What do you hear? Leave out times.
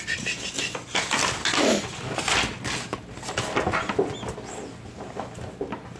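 Small scattered clicks and knocks of a plastic Transformers Titans Return Preceptor action figure being handled, its parts folded and snapped into place while it is transformed.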